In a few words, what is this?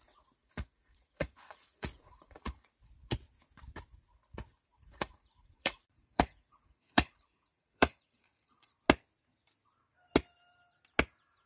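hoe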